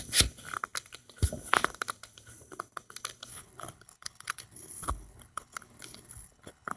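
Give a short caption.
Screwdriver turning the screw of a worm-drive hose clamp on a garden hose end: runs of small clicks and scrapes mixed with suede work gloves rubbing on the hose.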